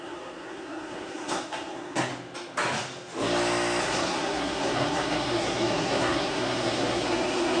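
CNC mill's face mill crashing into the vise jaw, destroying the cutter. A low machine hum is broken by a few sharp knocks, then about three and a half seconds in comes a sudden loud, steady cutting noise with a constant ringing tone as the cutter grinds into the metal jaw.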